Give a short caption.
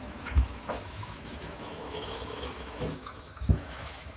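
Shower spray running onto wet leather boots in a bathtub, a steady hiss. A few dull thumps come through.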